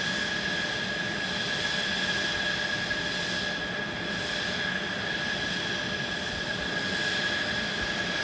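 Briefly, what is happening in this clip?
Mitsubishi F-2 fighters' General Electric F110 turbofan engines running at ground idle: a steady jet whine, an even high tone over rushing noise.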